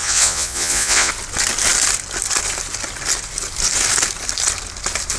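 Small hand shears snipping banana leaves into short pieces: several sharp snips at uneven intervals over the crinkling rustle of the leaves being handled.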